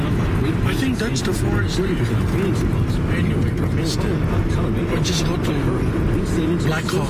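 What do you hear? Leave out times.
Steady low road rumble inside a moving car's cabin, with a few light clicks scattered through it.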